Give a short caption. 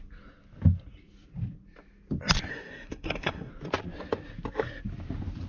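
Irregular knocks, clunks and clicks of hands and tools against the engine as a diesel fuel filter is fitted to the engine block, sounding boxed-in in a small compartment.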